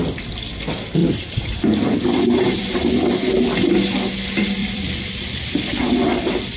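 Steady rushing hiss from sliced onions cooking in a large aluminium pot as a ladle stirs them, with a few brief knocks.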